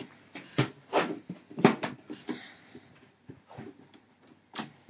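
Handling noise from a Tektronix 5103N oscilloscope being lifted, turned around and set down on a bed: an irregular series of knocks and bumps from its metal case and swinging tilt bail, with fabric rustling. The loudest knock comes about one and a half seconds in, with another about a second before the end.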